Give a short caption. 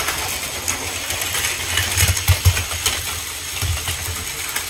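Several battery-powered Plarail toy trains running together on plastic track: a steady whirring and clattering of small motors and wheels, with sharp plastic clacks as trains collide and derail.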